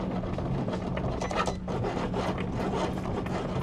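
Cricut Explore 3 cutting machine at work, its motors driving the blade carriage across smart vinyl: a steady low motor hum with uneven rasping strokes as the blade head moves and cuts.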